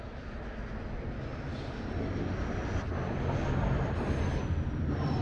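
Heavy city street traffic rumbling, growing louder through the second half as a heavy vehicle such as a city bus draws near, with a faint high whine drifting up and then down.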